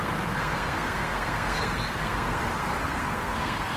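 Outdoor ambience: a steady rushing hiss with a few short, high bird chirps, two about one and a half seconds in and a quick run of three or four near the end.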